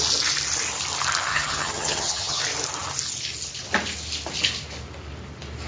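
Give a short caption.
Water jet spraying onto a small felt rug as it is rinsed, a steady hiss with a few brief pauses, over a steady low hum.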